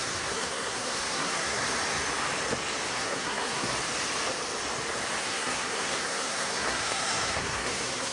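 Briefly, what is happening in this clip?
Miele Triflex HX2 cordless stick vacuum running at its minimum power setting, a steady rushing noise as it cleans the floor.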